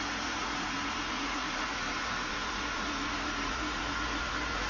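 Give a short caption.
Electric machine polisher with a green foam pad running steadily on car paint, a constant motor whine over a low hum.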